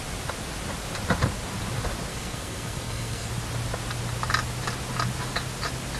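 Hedgehog crunching dry food, kibble and dried mealworms, from a bowl: scattered crisp clicks, two louder ones about a second in and a quick run of them around five seconds. A faint low hum comes in about halfway.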